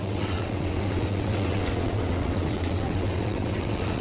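Wire shopping cart rolling over a tiled supermarket floor, a steady rumble, over the low, even hum of the store's drinks coolers.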